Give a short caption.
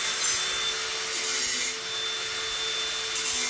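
A power tool running steadily throughout.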